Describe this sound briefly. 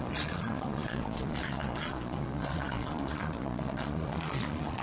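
Dogs' claws clicking on paving stones and a ball being mouthed: faint scattered clicks and scuffs over a low steady rumble.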